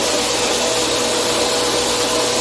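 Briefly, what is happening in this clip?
A few light clicks.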